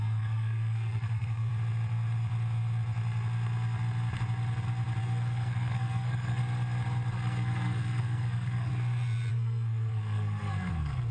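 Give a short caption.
Suzuki SV650's V-twin engine running hard, heard from the bike itself with wind noise.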